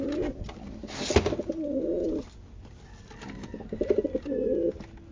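Domestic pigeons cooing in three low, wavering phrases, with a brief rustle about a second in.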